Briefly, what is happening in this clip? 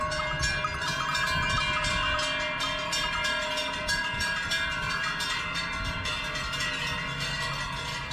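Large cowbells on a herd of cows walking past, many bells clanging unevenly and overlapping.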